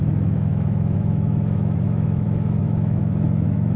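Motorcycle engine running steadily at cruising speed, with wind and road noise, heard through a microphone tucked inside the rider's helmet cheek pad.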